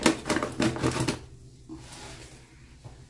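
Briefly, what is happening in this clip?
Plastic bag of Viva Verde cat litter crinkling and crackling as it is handled to be opened.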